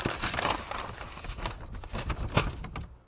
Sound effects > Objects / House appliances
Rummaging through a paper bag.